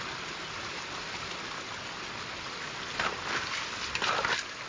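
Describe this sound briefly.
Rainwater runoff rushing down a small gully as a steady hiss, with scattered scrapes and knocks of a hoe digging into wet soil and stones.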